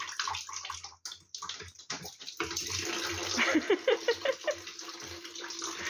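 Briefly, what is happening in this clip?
Rainwater trapped in a leaking caravan ceiling running in a steady stream through holes pierced in the ceiling and splashing into a plastic bucket. It gets briefly louder.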